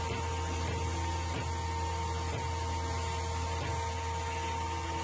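Grizzly G0891 15-inch spiral-cutterhead planer running with a steady hum, and its feed-roller drive chain skipping with a few light knocks at uneven intervals. The skipping makes the feed rollers thump and gouge the board, which the owner puts down to the drive sprockets being too far apart.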